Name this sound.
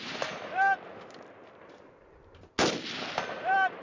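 rifle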